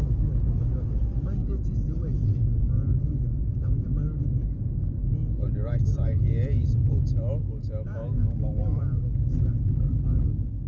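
Car interior driving noise: the steady low rumble of the engine and tyres on the road, heard from inside the cabin. A voice comes in briefly in the second half.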